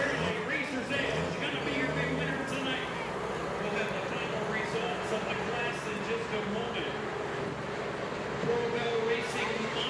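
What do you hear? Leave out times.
Diesel pulling pickup at full throttle dragging a weight-transfer sled, its engine holding a steady high pitch that wavers as it labours.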